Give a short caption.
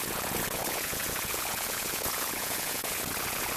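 Fast-forwarded sound left under a sped-up clip: a loud, harsh, unbroken noise full of rapid crackling, with no recognisable voices or single sounds.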